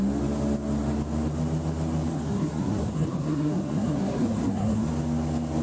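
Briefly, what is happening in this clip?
Airboat's engine and air propeller running steadily under way.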